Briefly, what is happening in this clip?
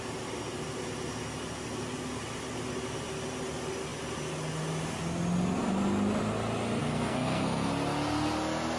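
Supercharged 2014 Corvette Stingray's 6.2 L LT1 V8 run on a chassis dyno.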